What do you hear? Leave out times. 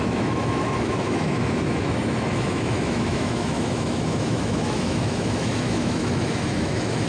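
N700-series Shinkansen bullet train running slowly along the platform as it pulls into the station, a steady rumble of wheels and running gear with a faint hum, easing off a little as it brakes.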